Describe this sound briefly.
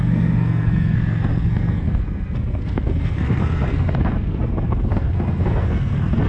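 Honda Shadow Phantom's V-twin engine running under way, heard from the rider's camera along with wind rush.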